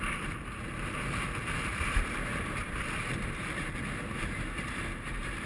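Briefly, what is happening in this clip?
Strong wind blowing over the camera's microphone: a steady rush with low rumble that swells and eases in gusts.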